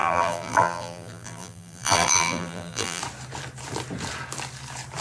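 A utensil knocking and scraping against a mixing bowl as slime is stirred. There are a few sharp clinks, the loudest about two seconds in and ringing briefly, with lighter ticks after it.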